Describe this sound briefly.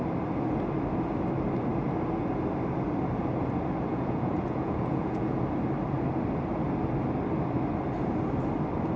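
Steady cabin noise of a jet airliner on descent, heard from inside the cabin: an even rushing of engines and airflow that holds level throughout.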